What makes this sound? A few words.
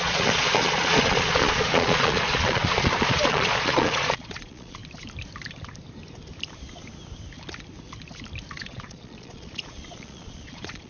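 water splashing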